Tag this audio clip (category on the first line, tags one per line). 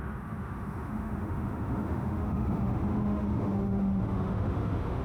Sound effects > Vehicles
vehicle
engine
bus